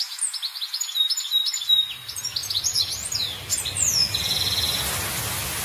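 Birds chirping and twittering: quick high chirps and down-slurred notes, with a rapid trill about four seconds in, over a steady low hiss that starts about one and a half seconds in.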